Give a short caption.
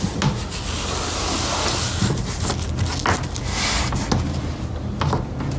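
Wooden atom-puzzle pieces being handled: scattered light clicks and knocks of wooden balls and pegs being fitted together.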